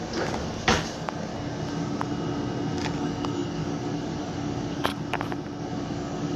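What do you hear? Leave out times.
Kitchen handling noises as a metal spoon is taken up and scoops powder in a bowl.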